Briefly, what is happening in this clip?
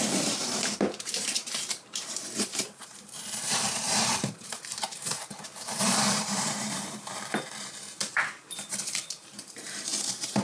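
Masking tape being peeled off the edges of a painted canvas: rough ripping and rustling strokes that come and go, with a few sharp clicks as the canvas is handled.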